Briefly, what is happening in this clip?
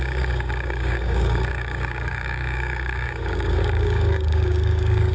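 Can-Am 1000 quad's V-twin engine running as the ATV is ridden over a rough trail, with a deep rumble and an engine note that rises and falls with the throttle.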